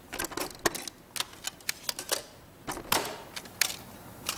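Plastic clicks from handling a CD jewel case and a portable CD player, as a disc is put in to play: a run of irregular sharp clicks.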